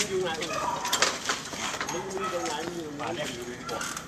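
People's voices talking, with a few sharp clicks.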